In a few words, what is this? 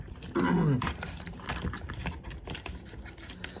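eating sounds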